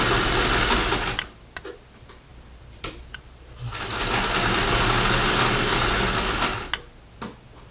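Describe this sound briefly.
A 1959 Singer Spartan sewing machine on a replacement motor runs fast under its foot pedal.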